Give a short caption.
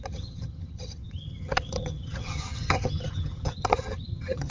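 Close rustling and irregular sharp clicks from clothing, gravel and the cat shifting against the microphone as it is petted on a lap, with small birds chirping in the background.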